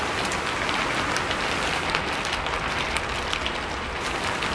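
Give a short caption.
Steady rain patter, with a few faint small ticks scattered through it.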